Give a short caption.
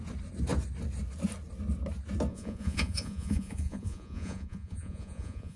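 Irregular small clicks, scrapes and knocks of a screwdriver working a worm-drive hose clamp and a rubber fuel hose being pulled off a mechanical fuel pump, over a low steady rumble.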